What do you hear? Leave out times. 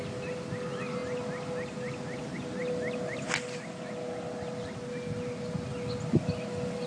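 Golf iron striking a ball off turf.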